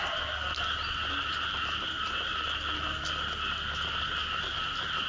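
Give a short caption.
A dense chorus of frogs calling together after rain, forming a steady unbroken trill.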